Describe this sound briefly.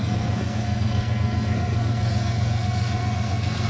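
Freight cars of a double-stack container train rolling past, with a dense clatter of wheels on rail.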